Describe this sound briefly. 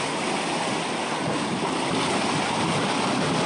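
Ocean surf washing against a rocky shoreline.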